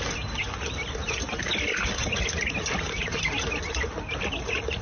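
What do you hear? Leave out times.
Chicks pecking at a bowl of mixed grain, many small quick taps, with short chick calls here and there.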